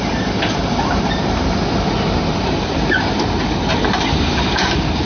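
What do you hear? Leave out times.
JCB backhoe loader's diesel engine running steadily as the backhoe dumps a bucket of soil and swings its arm back down to dig, with a few short knocks along the way.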